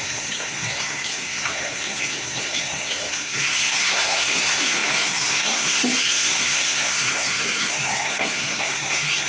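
Sliced onions frying in hot oil in a pan, a steady sizzling hiss that gets louder about three and a half seconds in as they are stirred with a wooden spoon.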